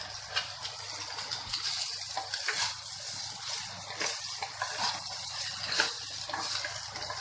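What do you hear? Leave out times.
Rice and vegetables frying in a hot wok: a faint steady sizzle as cooked basmati rice is tipped in and turned, with light clicks and scrapes from the spatula against the pan.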